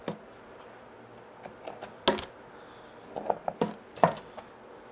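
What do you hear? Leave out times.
Butter knife pushing felt down into the grooves between thin wooden spacers, clicking and scraping against the wood. The clicks and short scrapes are scattered, with a quick cluster of several.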